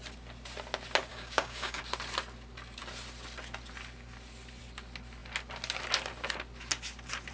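A sheet of printing paper peeled off a tacky homemade gelatin printing plate and handled, crinkling and rustling in two spells, about half a second in and again around five and a half seconds in.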